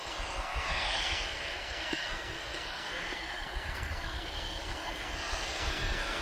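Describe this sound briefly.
Turbine-powered radio-controlled Kaman K-MAX model helicopter flying with a sling load. Its turbine and rotors run steadily.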